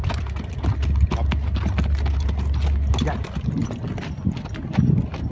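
Hoofbeats of several ridden horses on sandy dirt ground, an uneven overlapping clip-clop of more than one horse, with a low rumble underneath.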